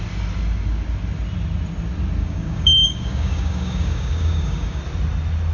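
Fire alarm control panel's buzzer giving two short, high beeps about three and a half seconds apart, over a steady low hum.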